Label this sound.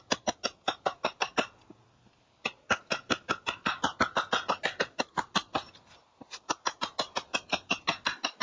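hand saw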